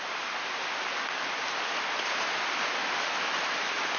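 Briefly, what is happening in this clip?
Steady rush of a nearby mountain stream, with soft rustles and a few small clicks as a canvas drawstring pot bag is opened by hand.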